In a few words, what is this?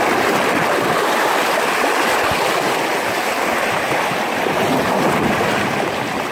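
sea waves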